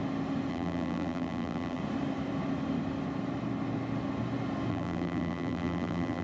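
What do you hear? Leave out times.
Diesel engine of a 2007 Peterbilt 340 crane truck running steadily with a strong even hum while the crane boom is being raised.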